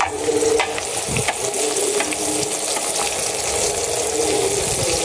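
Breaded zinger-style chicken pieces frying in hot oil in a karahi as more pieces are lowered in by hand: a steady sizzling hiss with scattered sharp pops, over a steady low hum.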